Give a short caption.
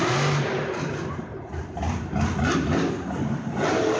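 Monster truck's supercharged big-block V8 revving hard during a freestyle run, its pitch rising and falling as the throttle is worked.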